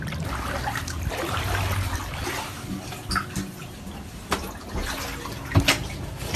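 Floodwater sloshing and splashing around someone wading through it, with a few sharp knocks in the second half.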